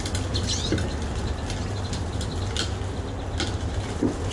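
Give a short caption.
Small birds bathing in a rain puddle: scattered short high chirps and light splashes, with a few sharper clicks, over a steady low hum.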